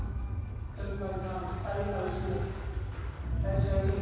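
Speech only: a man's voice calling out cues in two short phrases, about a second in and again near the end, over a low steady room rumble.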